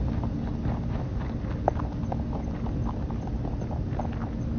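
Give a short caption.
Rabbits chewing dry feed pellets.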